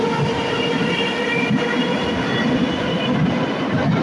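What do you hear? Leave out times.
A metro train pulls out of the station into the tunnel. Its motors whine in several tones over the rumble of wheels on rail.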